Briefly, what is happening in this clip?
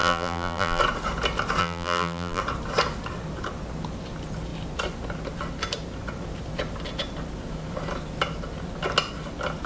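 Small metal clinks and clicks as a bolt-type valve spring compressor is fitted and lined up over a valve spring on a Honda K-series cylinder head.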